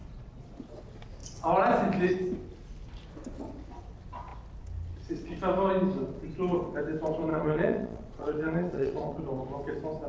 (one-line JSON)
{"title": "Centre, Ottignies-Louvain-la-Neuve, Belgique - A course of economy", "date": "2016-03-11 14:15:00", "description": "In the big Agora auditoire, a course of economy.", "latitude": "50.67", "longitude": "4.61", "altitude": "115", "timezone": "Europe/Brussels"}